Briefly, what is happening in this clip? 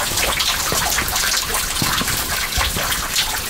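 Water dripping in a cave: many irregular drops falling over a steady trickle of running water.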